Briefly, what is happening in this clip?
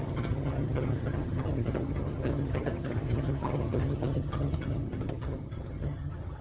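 Narrow single-file Otis escalator running under a rider: a steady low mechanical rumble with scattered clicks and rattles from the moving steps.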